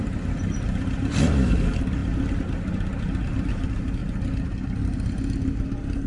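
A vehicle engine running steadily, with one sharp crack about one and a half seconds in; the engine sound eases off slightly toward the end.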